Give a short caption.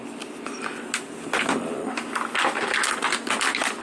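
Clear plastic bag crinkling as it is handled.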